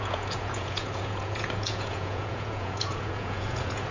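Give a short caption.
Close-up eating sounds: chewing, and wet squishing as rice mixed with curry is worked by hand, with scattered sharp clicks. A steady low hum sits underneath.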